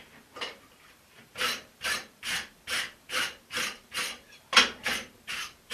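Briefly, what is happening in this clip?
Blacksmith's hand hammer striking a red-hot steel axe head on an anvil, forging it to final shape.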